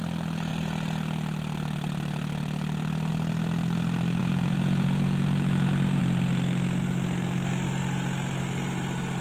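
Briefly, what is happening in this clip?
Farmtrac Euro 47 hp 4x4 tractor's diesel engine running steadily while driving a rotary tiller through dry soil.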